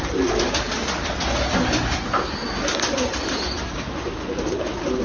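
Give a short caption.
Domestic pigeons cooing, a continuous low murmur of overlapping wavering coos, with a few light clicks.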